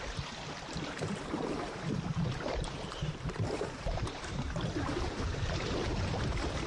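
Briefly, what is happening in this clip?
Canoe moving on a lake.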